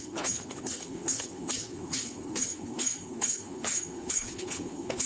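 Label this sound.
hammer on anvil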